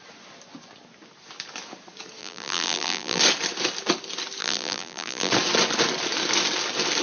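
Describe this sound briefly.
Christmas wrapping paper crinkling in irregular bursts as a baby grabs and pulls at a wrapped present.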